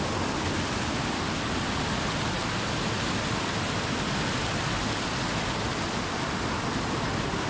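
Steady rush of falling water from Kalu Waterfall, a large monsoon waterfall, even and unbroken.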